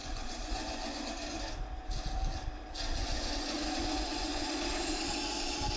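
Benchtop band saw running with a steady hum, its blade cutting an angled curve through plywood with a hissing rasp. The cutting noise drops out briefly twice, about one and a half and two and a half seconds in, then carries on steadily.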